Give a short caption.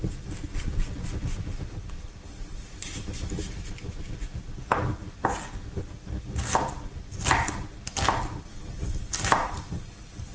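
Kitchen knife chopping an onion on a wooden chopping board: irregular sharp knocks of the blade on the wood in short runs.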